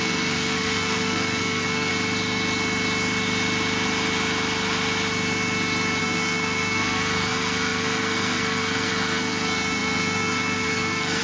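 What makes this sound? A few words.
machine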